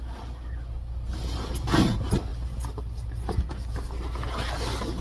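Denim jeans rustling and rubbing as they are unfolded and handled, with a brief louder rustle about two seconds in, over a faint steady low hum.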